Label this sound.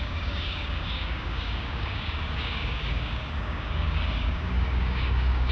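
road traffic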